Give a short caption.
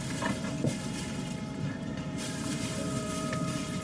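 Wet squishing and plastic rustling of hands working minced meat into sausage casings and handling the filled casings, with two sharp clicks.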